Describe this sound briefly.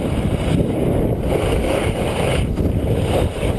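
Loud wind rushing over a skier's camera microphone during a downhill run, mixed with the hiss of skis sliding on snow; a steady rumbling noise that swells and dips.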